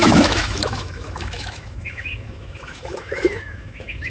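A hooked bighead carp splashes and thrashes at the water's surface for about the first second. After that, a few short bird chirps are heard.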